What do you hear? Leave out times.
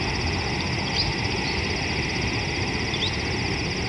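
Steady outdoor ambience.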